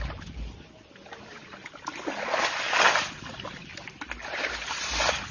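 Shallow muddy water splashing and sloshing as people wade through it and a plastic jug is dipped in, with two louder splashy surges, one about two and a half seconds in and another near the end.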